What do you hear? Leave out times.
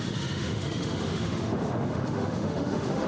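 Motorcycle ride noise: engine running with wind rumbling on the microphone, loud and steady with slow swells. It starts after a brief dropout.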